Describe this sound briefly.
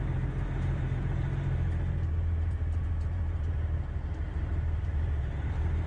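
Freightliner Classic XL's straight-piped diesel engine pulling under load, its note shifting as it runs through the gears.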